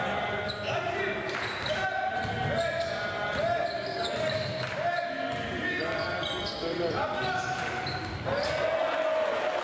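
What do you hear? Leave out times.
A basketball bouncing on a hardwood gym floor during play, repeated dribbles, over a constant babble of voices in a large hall.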